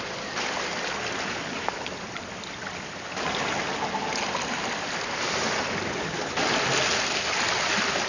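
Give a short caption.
Wind buffeting the microphone over the steady wash of the sea.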